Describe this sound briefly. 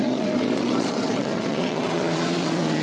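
Engines of several historic open-wheel racing cars running at once, their overlapping notes rising and falling as they rev, shift and pass.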